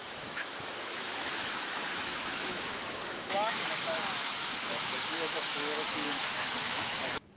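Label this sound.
rushing noise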